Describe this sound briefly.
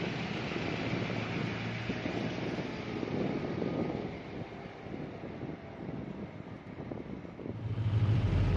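GMC pickup truck towing an Airstream travel trailer, driving on pavement.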